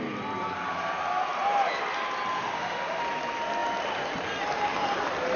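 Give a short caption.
Arena crowd applauding and cheering over a steady crowd hum, with scattered single shouts.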